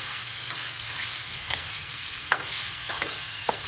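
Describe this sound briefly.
Pork and sliced ginger sizzling steadily in a steel wok as they are stir-fried.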